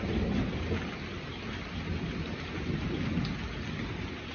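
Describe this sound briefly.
Steady rain, with a low rumble of distant thunder swelling and fading underneath.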